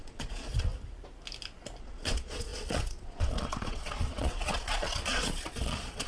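Cardboard box being cut open with a utility knife and unpacked: scattered scrapes and clicks at first, then dense crackling of cardboard flaps and crinkling wrapping as the box is pulled open from about two seconds in.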